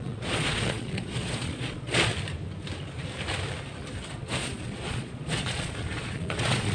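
Rustling and crunching in dry leaves and brush, in about six short separate bursts, the loudest a little over one and a half seconds in.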